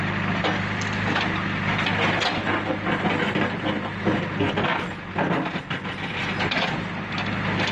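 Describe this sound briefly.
JCB 3DX backhoe loader's diesel engine running under load.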